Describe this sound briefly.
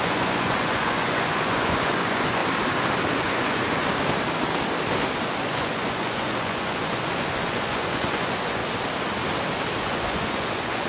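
Steady, even hiss of outdoor background noise with no animal calls standing out.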